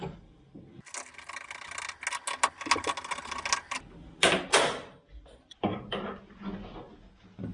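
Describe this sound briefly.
Irregular clicking, rattling and knocking of a screwdriver and small connector parts being worked on an aluminium box, as the insert of a Harting industrial plug is fitted.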